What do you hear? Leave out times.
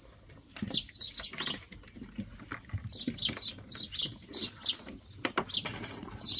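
White Swiss Shepherd puppies scrambling around and into a plastic paddling pool, their paws pattering and scraping on the plastic and floor.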